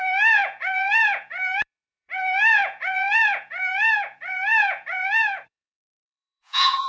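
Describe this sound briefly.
Peafowl calling.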